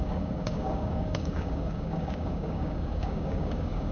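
Hammer blows at a steady pace of about three every two seconds, sharp for the first second and a half, then fainter and more spaced, over the steady low hum of an idling truck engine.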